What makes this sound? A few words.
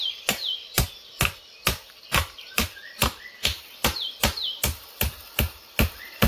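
chopping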